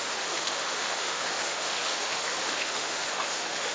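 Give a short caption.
Fast stream rushing through a narrow rocky channel in white-water rapids: a steady, even hiss of running water, with a couple of brief sharp ticks.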